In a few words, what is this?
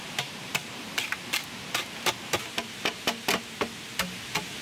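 knocks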